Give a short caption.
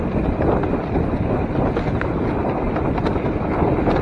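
Wind buffeting the microphone over the running noise of a DIY electric railcart rolling along the rails, steady throughout, with a few faint clicks.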